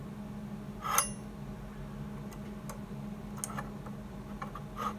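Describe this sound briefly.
Scattered small clicks and taps of aluminium electrolytic capacitor leads being pushed into and pulled out of a handheld LCR meter's test terminals.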